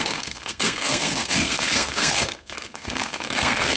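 A kraft-paper padded mailer being torn open along its seam and crinkled in the hands: bursts of paper tearing and rustling, loudest a little past halfway, with a short pause before three seconds in.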